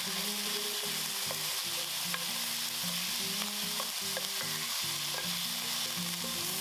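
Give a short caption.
Stir-frying in a nonstick pan: slices of ginger drop in with a few light clicks.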